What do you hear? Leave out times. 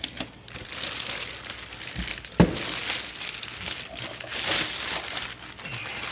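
Clear plastic bag crinkling and rustling as a car amplifier is worked out of it.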